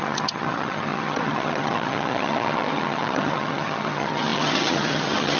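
Scattered computer keyboard and mouse clicks over a steady rushing background noise, which cuts off abruptly near the end.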